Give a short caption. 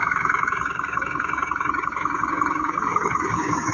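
Heavy diesel engine running steadily with a fast, even chatter.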